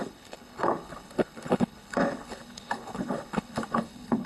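Steel long-nose pliers tapping and clicking against a snapped screw stub and the wood around it while the recess is cleared: a few sharp knocks, the loudest about one and two seconds in, then a run of quicker, smaller clicks near the end.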